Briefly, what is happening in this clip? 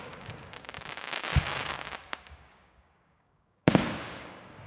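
Aerial firework shells bursting overhead.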